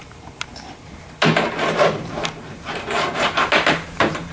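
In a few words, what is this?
toy car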